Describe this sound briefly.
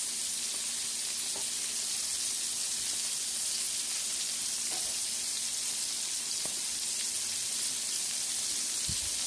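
Flour-dredged sardines deep frying in hot oil: a steady, high sizzle broken by a few sharp pops and crackles.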